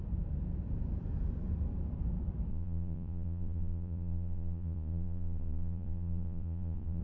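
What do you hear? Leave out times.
Steady low rumble of a car on the move, engine and road noise running evenly without a break.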